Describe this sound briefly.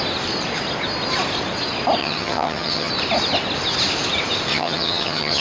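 Chickens foraging: scattered soft clucks under many quick, high chick-like peeps.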